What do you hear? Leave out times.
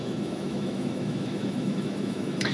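A steady low rushing noise with a faint hum underneath, unchanging throughout.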